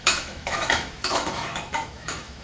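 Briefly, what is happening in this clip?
Metal spoon stirring and scraping in a metal cooking pot, with a string of irregular clinks and scrapes against the pot's sides and bottom.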